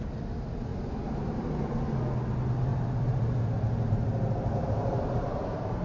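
A motor vehicle's engine running, a steady low hum that slowly drops a little in pitch, over general traffic noise.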